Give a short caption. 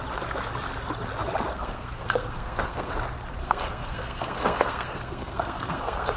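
Water lapping and trickling against a fishing kayak's hull.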